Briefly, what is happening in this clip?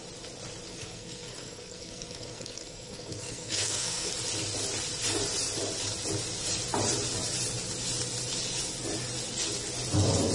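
Onion and tomato masala sizzling in a kadai, stirred and scraped with a wooden spatula, with scattered short scrapes and taps of the spatula against the pan.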